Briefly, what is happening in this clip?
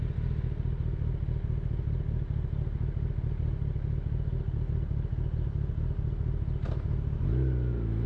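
Kawasaki Ninja ZX-10R's inline-four engine running steadily under way.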